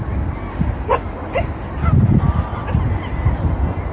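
Two short animal calls about half a second apart, each rising quickly in pitch, over a low rumble of wind on the microphone that swells loudest in the middle.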